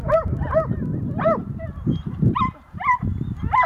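Dog barking in a rapid string of short barks, about eight in four seconds with a brief lull near three seconds in. It is barking up at a squirrel it has treed.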